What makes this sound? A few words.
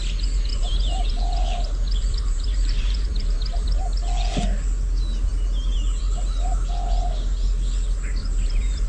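birds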